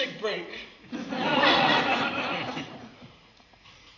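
A short wordless vocal exclamation, then about two seconds of many young voices laughing and squealing together: an audience of small children laughing.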